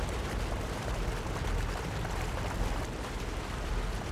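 Water gushing out of a large pipe outlet onto the street: a steady rushing noise with a strong low rumble underneath.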